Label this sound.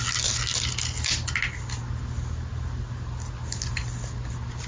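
box handling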